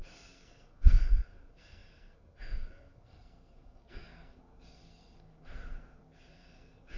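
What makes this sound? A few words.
breathing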